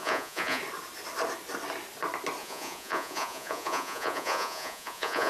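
A Celestron f/6.3 focal reducer being turned by hand onto the threaded rear cell of a Schmidt-Cassegrain telescope: faint, irregular scratching and small ticks as the threads engage and the fingers rub the knurled barrel.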